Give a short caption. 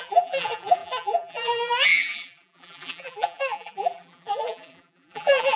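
A toddler laughing in runs of quick giggles.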